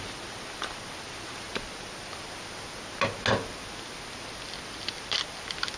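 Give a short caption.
Kitchen shears snipping into a tilefish's belly to open it for gutting. Short, sharp snips come spaced out.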